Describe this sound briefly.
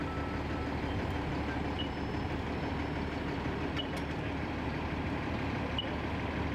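A parked fire engine's diesel engine running steadily.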